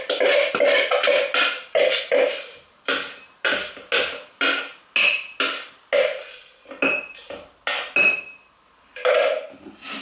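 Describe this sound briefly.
Metal spoon scraping a thick, wet paste out of a plastic measuring jug and tapping it into a glass jar. The scrapes and clinks come in a long irregular run, and a few of them leave a brief glassy ring.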